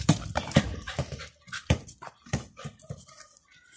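Pomeranian puppy playing with a ball on stone paving: scattered light clicks and taps, with a few faint short dog vocal sounds about halfway through.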